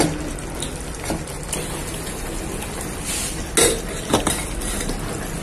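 Light clatter of a metal spoon against a steel pan and plate: a few soft clicks over a quiet background, with one sharper clink a little under four seconds in.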